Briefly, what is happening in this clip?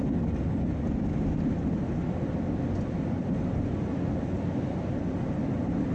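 Steady low road and engine rumble heard from inside a moving car's cabin.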